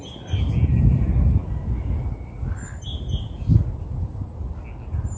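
Wind gusting on the microphone in low, uneven bursts, strongest from about half a second to one and a half seconds in, with birds calling in the background about three times.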